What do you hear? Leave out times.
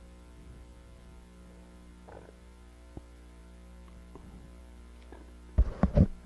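Steady electrical mains hum on the audio feed.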